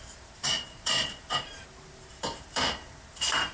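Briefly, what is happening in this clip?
Scattered light metallic knocks and clicks of a steel tubing beam being set into a steel frame and clamped, about eight in all, some with a short high ring.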